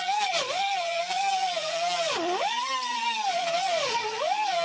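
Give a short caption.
Air-powered cutoff wheel whining at high speed while cutting through weld beads on car-body sheet steel. Its pitch dips again and again as the wheel bites into the welds and recovers between cuts.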